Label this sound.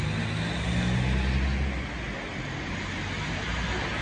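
car engine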